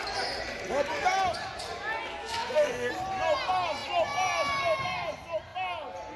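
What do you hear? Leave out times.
A basketball bouncing on a hardwood gym floor during live play, amid many short high sneaker squeaks and indistinct shouting voices.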